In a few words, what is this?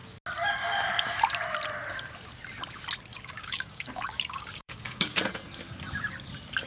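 rooster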